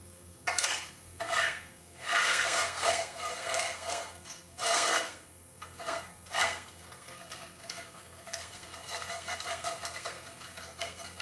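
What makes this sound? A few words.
metal stand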